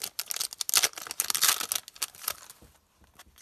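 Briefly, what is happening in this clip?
Foil wrapper of a Yu-Gi-Oh! booster pack crinkling and tearing as it is opened.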